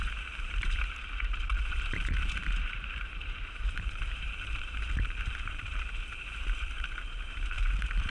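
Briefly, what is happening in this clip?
Mountain bike descending a rough dirt trail: tyres rumbling over rocks and ruts, with frequent irregular sharp knocks and rattles from the bike at bumps, over a steady high whir.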